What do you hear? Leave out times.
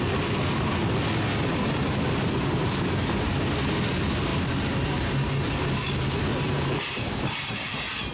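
Mixed freight train rolling past close by, its wheels clattering and rumbling over the rail joints.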